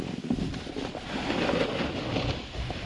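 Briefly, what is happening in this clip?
Wind buffeting a GoPro Hero7 Black's microphone during a snowboard descent, loud and uneven, mixed with the board's edge scraping and chattering over packed and chopped snow.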